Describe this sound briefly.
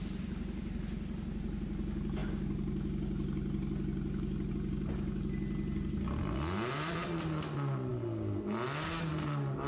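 Kia Cerato 1.6's four-cylinder petrol engine through an aftermarket Powerboom exhaust. It idles steadily.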